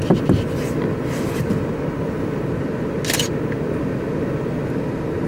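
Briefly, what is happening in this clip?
Steady hum of an idling car, heard from inside the car.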